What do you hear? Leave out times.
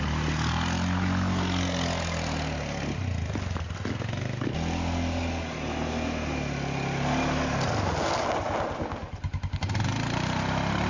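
1999 Kawasaki Prairie 400 ATV's single-cylinder four-stroke engine running on its freshly rebuilt carburetor as the quad is ridden.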